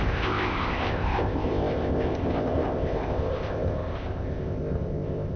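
Jet aircraft roar sampled in a trance track: a loud rushing noise that swells and then fades away over the last couple of seconds. A steady low bass drone from the track runs underneath.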